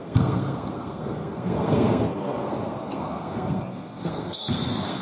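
Basketball being dribbled on a hardwood gym floor, a bounce every second or so, with short high sneaker squeaks from about two seconds in.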